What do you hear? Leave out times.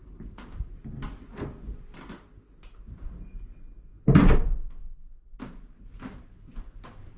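A series of short knocks and clicks.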